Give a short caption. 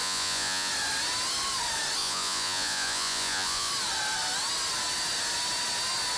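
FPV racing quadcopter's brushless motors and propellers whining loudly, heard from the camera on the drone; the pitch keeps rising and dipping as the throttle changes.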